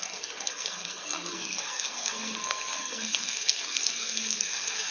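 Hot oil sizzling and crackling around a small piece of semolina puri dough dropped in to test the oil's heat. The sizzle grows slowly louder.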